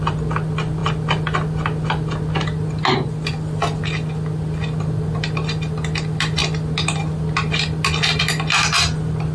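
Small ticks of a screwdriver backing out the screw at the bottom of a Commax intercom door panel. A sharper clack comes about three seconds in, then denser plastic clicks and rattles as the panel's casing is opened by hand, over a steady low hum.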